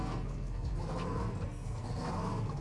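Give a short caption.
A vehicle engine running steadily, a low hum with uneven noise layered above it.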